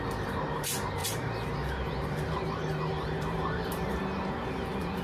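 Steel clock mainspring handled and coiled by hand, with two brief, sharp scraping sounds about half a second in and small metallic clicks, over a steady background rumble.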